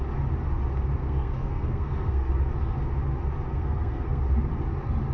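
Steady low rumbling background noise with no distinct events, as from a machine or appliance running nearby.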